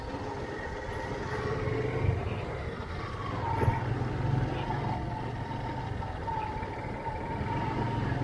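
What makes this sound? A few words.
motorcycle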